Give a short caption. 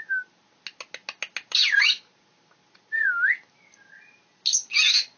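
High whistling chirps and squeaks from small pets, some sliding down and back up in pitch.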